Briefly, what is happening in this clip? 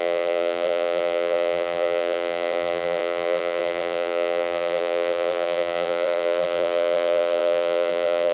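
Handheld hair dryer switched on and running steadily, a constant whirring hum with an airy hiss, blow-drying a long beard.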